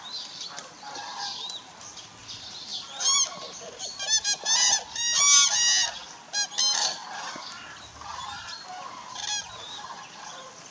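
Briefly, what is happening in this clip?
A flock of common cranes calling: scattered softer calls throughout.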